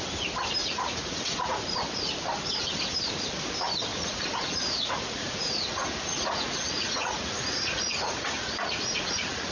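Chickens calling faintly: many short, high, falling peeps scattered throughout, mixed with short, lower clucks.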